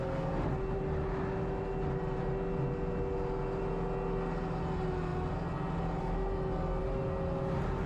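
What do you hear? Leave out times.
ASV RT-120 compact track loader's diesel engine running, its Fecon forestry mulching head spinning: a loud, steady drone with a steady whine over it, dipping slightly in pitch a couple of times.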